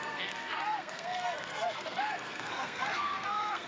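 High-pitched children's voices shouting and calling out in short cries, one after another, over a steady hum of background crowd noise.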